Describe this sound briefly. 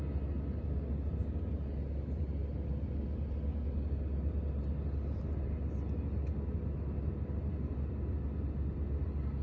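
Airbus A320 cabin noise in the climb after takeoff: the engines and the airflow make a steady, loud low rumble, with a few faint steady tones running above it.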